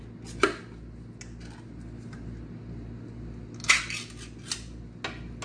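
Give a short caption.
Sharp metallic clicks and clinks of a small tin can of sweetened condensed milk being opened with a metal tool.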